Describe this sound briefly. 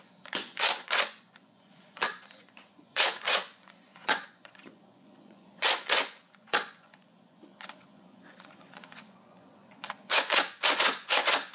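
A Nerf Rampage pump-action dart blaster being fired.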